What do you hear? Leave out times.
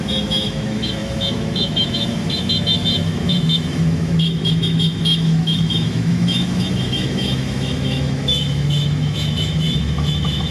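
A procession of motorcycles and scooters riding past, their engines running together.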